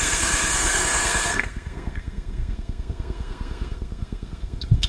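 A hit on a tube vape mod with a 25 mm atomizer: a steady hiss of air and vapour lasting about a second and a half, which then stops. A couple of faint clicks follow near the end.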